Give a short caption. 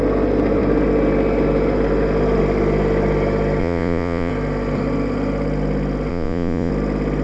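Kubota B2601 compact tractor's three-cylinder diesel engine running steadily while the front loader digs out soil.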